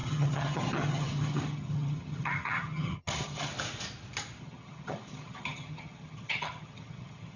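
Small plastic jars and containers clicking and knocking as they are taken from a bag and handled on a tiled floor, with a few scattered taps. A low steady hum runs underneath and cuts off suddenly about three seconds in.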